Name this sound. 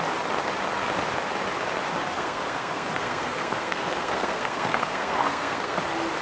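rain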